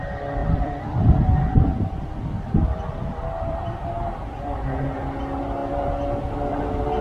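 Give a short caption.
Electric suburban train approaching from a distance: a low rumble with several faint held tones that change in pitch, growing slightly louder.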